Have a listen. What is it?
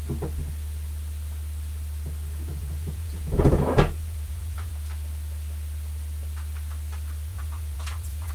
Sound effects > Animals
Cat-flap 3
Subject : A cat flap. it's in between two other doors/cat flaps the cats need to go though. Date YMD : 2025 September 04 Location : Gergueil 21410 Bourgogne-Franche-Comté Côte-d'Or France. Hardware : DJI Mic 3 TX. Onboard recorder "Original" / raw mode. Weather : Processing : Trimmed and normalised in Audacity.
Dji-mic3, cat, omni, 21410, cat-flap, France